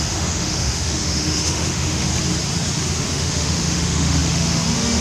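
Steady low outdoor rumble, with a few faint high-pitched chirps; no monkey calls stand out.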